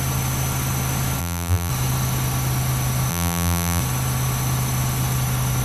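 Light single-engine aircraft's piston engine and propeller droning steadily on final approach, heard inside the cockpit. A single brief click about 1.5 seconds in.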